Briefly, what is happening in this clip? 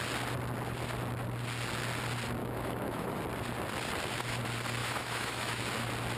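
Electric motor and propeller of a FunCub RC plane heard from an onboard camera.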